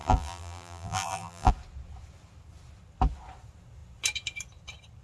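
Handling noise from a Wolverine MTW airsoft rifle's lower receiver and its trigger board as the board is worked into place: a handful of separate light knocks, then a quick run of small clicks near the end.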